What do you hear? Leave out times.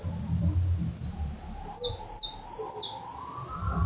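A small bird chirping: five short, high chirps, each falling in pitch, in the first two thirds.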